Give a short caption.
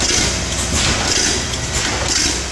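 15 hp Pattin Bros. Ekonomy stationary gas engine running, its big flywheels turning: a deep low rumble that swells and fades.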